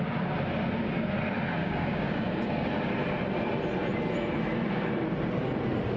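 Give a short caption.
Jet airliner engine noise across the airport: a steady rumble that holds an even level without rising or falling.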